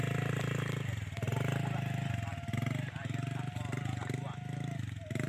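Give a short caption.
Motorcycle engine running loud and close, loaded with a large rock.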